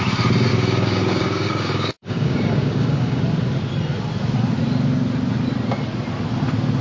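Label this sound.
ice shaver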